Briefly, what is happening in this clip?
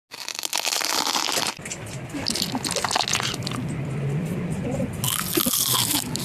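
Fresh fruit being bitten and chewed, a run of wet crunches and munching.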